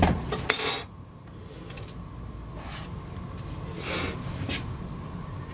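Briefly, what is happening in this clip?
Custom breaker-panel labels being rubbed and pressed into place on an electrical switch panel: a run of short scrapes and clicks.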